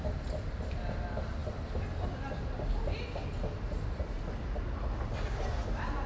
essen, rathaus, subway station
An der Untergrundbahn auf Gleis 4. Bahnen fahren herein, stoppen, Türen öffnen sich, Menschen verassen und besteigen den Zug, die Bahn fährt weiter.
At the subway station, track 4. Trains driving in, stop, doors opening, people exit and enter, train drives further drive further
Projekt - Stadtklang//: Hörorte - topographic field recordings and social ambiences
Essen, Germany, 31 May 2011, 18:33